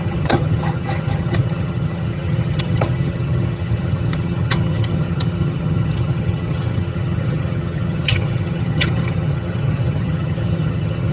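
Sparse small clicks and taps of a precision screwdriver and tiny metal phone parts being handled and set down on a desk, the sharpest about half a second in, over a steady low hum.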